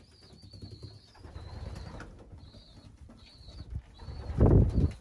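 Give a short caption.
Young racing pigeons in a loft: a steady high-pitched peeping, with wings flapping in four short bursts.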